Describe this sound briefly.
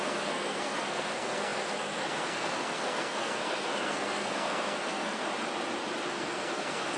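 Steady city street traffic noise, with a double-decker bus running close by; an even, unbroken din.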